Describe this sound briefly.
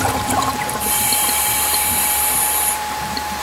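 Scuba diver breathing through a regulator underwater.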